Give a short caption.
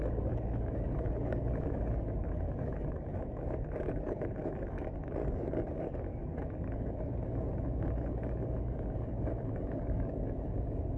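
A light aircraft's piston engine and propeller running steadily at low, taxiing power, heard from inside the cockpit, with occasional short knocks and rattles.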